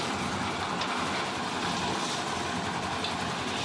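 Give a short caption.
Lift concrete mixer machine running steadily, its drum turning with a constant rattling rumble. Short rasping noises come in a few times over it.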